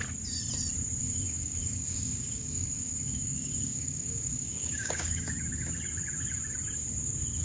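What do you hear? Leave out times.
A steady high-pitched insect chorus over a low, even rumble.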